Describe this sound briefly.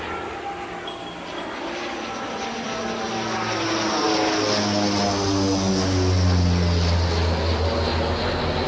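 Propeller airplane flying over.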